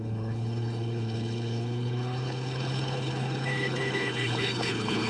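Suzuki Jimny off-road rally car's engine running hard under load, holding a steady note whose pitch sinks slowly as the car climbs the dirt slope.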